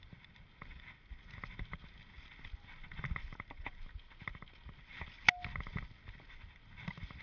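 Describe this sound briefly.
Cube LTD Pro hardtail mountain bike riding fast down a rough, wet dirt trail: continuous irregular rattling and clattering from the bike and its tyres over the bumpy ground.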